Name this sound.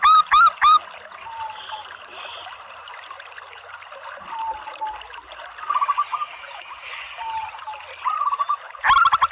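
zebra dove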